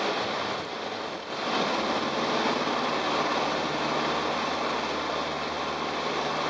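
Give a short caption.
Inside the cockpit of a Jodel DR1050 light aircraft on a touch-and-go: a steady rush of airflow and rolling noise.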